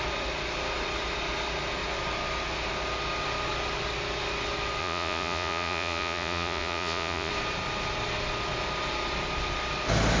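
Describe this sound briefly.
Street ambience at a fire scene: a steady hum of idling heavy vehicle engines with faint voices.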